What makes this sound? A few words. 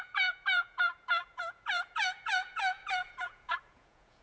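turkey call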